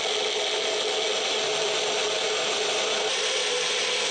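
Countertop blender running steadily at speed, blending a smoothie of frozen blueberries, ice and yogurt.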